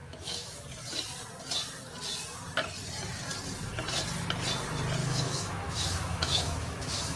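Wooden spatula stirring and scraping moist fennel seeds around a hot iron kadhai as they dry-roast, with a light sizzle under repeated short scrapes. A sharper click of the spatula on the pan about two and a half seconds in.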